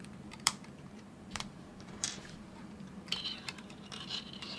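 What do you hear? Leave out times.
Small 3D-printed PLA parts being snapped off a printed kit card and set down on a cutting mat: irregular sharp plastic clicks and snaps, with a few short scraping sounds.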